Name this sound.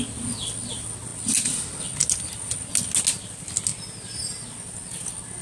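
clicks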